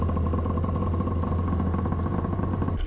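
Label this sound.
kart engine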